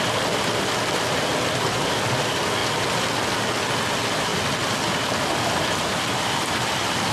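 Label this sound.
frogs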